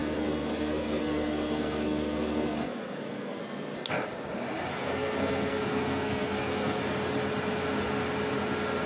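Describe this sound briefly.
Milling machine motors running: a steady hum.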